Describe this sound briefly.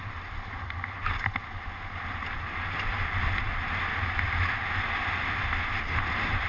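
Mountain bike ridden fast down a dirt forest trail, heard from a camera mounted on the bike: a steady hiss of tyres and rushing air, with a constant low rumble and rattle as the bike jolts over bumps.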